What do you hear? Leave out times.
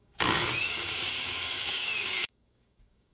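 Several knocks and clatters of a glass blender jar being handled.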